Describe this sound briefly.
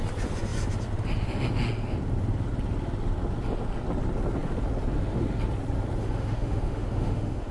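Royal Enfield Himalayan 411 motorcycle's single-cylinder engine running steadily as the bike is ridden over rough ground, under a heavy, unbroken low rumble.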